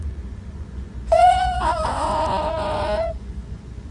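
Newborn baby's cry: one cry about two seconds long, starting a little over a second in, holding a fairly steady pitch with slight wavers.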